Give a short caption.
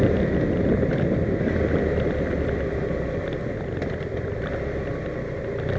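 A vehicle's engine at road speed.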